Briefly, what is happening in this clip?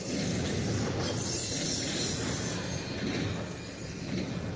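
Union Pacific double-stack container train's loaded well cars rolling past close by: a steady rumble of steel wheels on rail. A high wheel squeal comes and goes over it.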